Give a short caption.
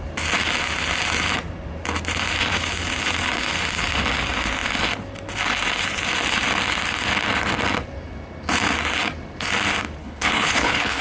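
Stick-welding arc from a Parkside PISG 100 A1 inverter welder, crackling steadily as the electrode burns onto steel. The arc drops out for a moment and restrikes more than a dozen times.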